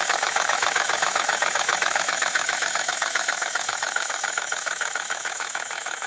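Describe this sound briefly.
Roundhouse Lady Anne model steam locomotive running on compressed air with its wheels spinning free, its valve timing just reset: a fast, even hiss of exhaust beats with the clatter of the rods and valve gear.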